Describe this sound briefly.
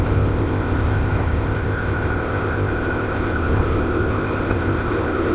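New Holland TG285 tractor's diesel engine running steadily under ploughing load, heard from inside the cab.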